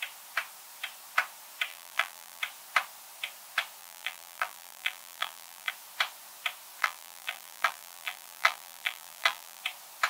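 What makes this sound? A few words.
clock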